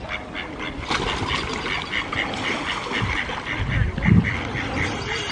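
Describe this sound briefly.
Mallard ducks calling.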